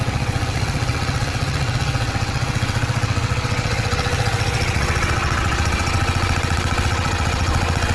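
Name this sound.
motorcycle engine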